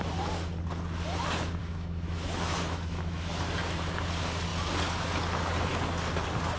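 Heavy vinyl tarp rustling and flapping in swells as it is dragged off a flatbed load of lumber, over the steady low hum of an idling truck engine.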